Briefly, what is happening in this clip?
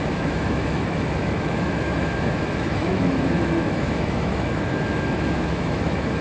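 Steady room tone: an even hiss and hum, like a ventilation system.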